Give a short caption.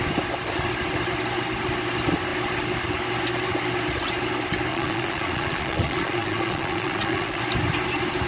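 Steady low hum of an electric stand fan motor running, unchanging throughout, with a few faint clicks.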